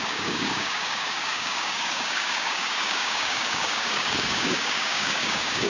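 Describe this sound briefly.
Water cascading off a stone wall and down wide stone steps of an outdoor stepped fountain, a steady rushing splash.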